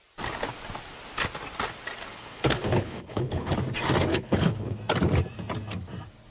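Glitchy static and distortion noise that cuts in suddenly about half a second in: irregular crackles and bursts over a low rumble, like a damaged video tape playing.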